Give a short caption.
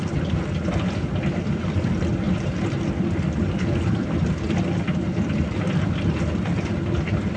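Dishwasher running its wash cycle: a steady, low rush of water spraying and churning inside the tub, with a hum underneath and faint scattered ticks.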